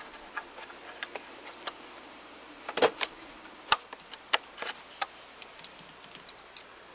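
Irregular small clicks and knocks of headlight housing hardware being handled and fitted into a plastic headlight housing. A quick cluster comes about two and a half seconds in, then a sharper click a second later and a few more scattered clicks.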